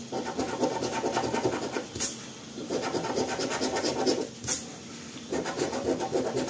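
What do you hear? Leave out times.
A metal coin scratching the coating off a Millionnaire scratch-card lottery ticket, in rapid rasping strokes grouped into several short bouts with brief pauses between them.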